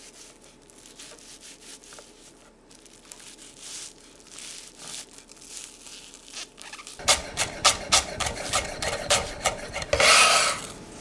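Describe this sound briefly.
Chef's knife cutting a shallot on a bamboo cutting board: spaced groups of knife strokes on the wood.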